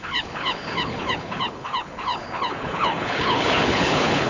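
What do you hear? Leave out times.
A flock of birds calling continuously, many short repeated calls at several pitches overlapping one another. A rushing noise swells up and fades several times underneath.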